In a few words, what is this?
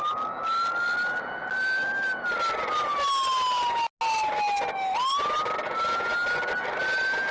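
siren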